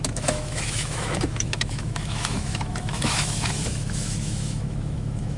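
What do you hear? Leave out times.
Steady low hum of a car's engine and road noise heard inside the cabin.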